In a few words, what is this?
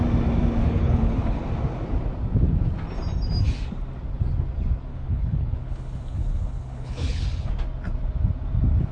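semi truck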